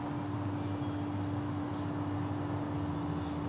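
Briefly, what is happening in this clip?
Backyard ambience: a steady low hum under faint, regular high-pitched insect chirping.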